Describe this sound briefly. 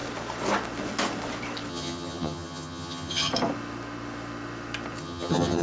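Kitchen utensils clinking and scraping against a ceramic plate and bowls while tacos are filled, a few scattered knocks and clatters with quiet between.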